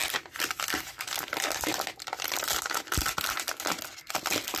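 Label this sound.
plastic wrapper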